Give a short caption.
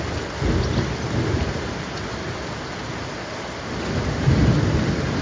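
Steady rain with thunder during a thunderstorm.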